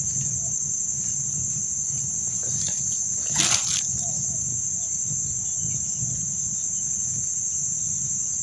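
Insects trilling steadily at one high pitch over a low rumble, with a brief noise about three seconds in.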